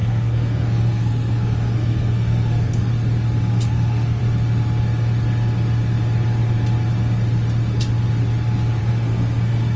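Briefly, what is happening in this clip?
Boeing 777 jet engines at takeoff thrust, heard inside the cabin as a steady low roar with a deep hum and a few faint steady tones, while the airliner lifts off and climbs.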